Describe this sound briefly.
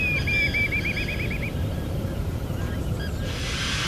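Birds calling outdoors: short chirps scattered throughout.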